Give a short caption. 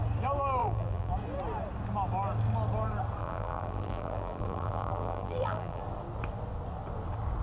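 Distant shouted voices of players and spectators.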